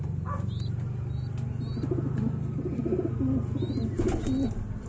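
Pigeons cooing, a low throaty coo that wavers up and down through the middle, over short high chirps repeating about twice a second.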